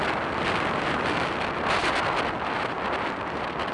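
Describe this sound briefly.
Steady wind noise on the microphone of a camera on a motorcycle riding at road speed, a constant rushing with no distinct engine note.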